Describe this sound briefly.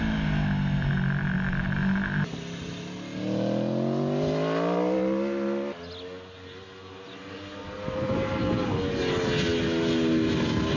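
Aprilia Tuono V4 1100 Factory's V4 engine being ridden hard on a racetrack, its pitch climbing under acceleration and falling as the throttle is closed. The sound changes abruptly a few times.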